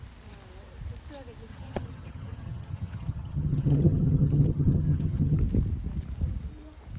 Sound effects > Human sounds and actions
9 Boulevard Montrose
Urban noise, caused by traffic and human activity, disrupts daily life and affects both residents and local wildlife. It reduces the overall sense of peace in the environment.
Marseille, Urbanisation